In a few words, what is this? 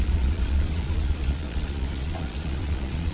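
rain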